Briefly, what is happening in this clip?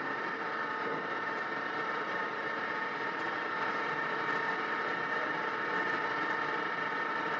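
Steady, loud drone of forge-shop machinery.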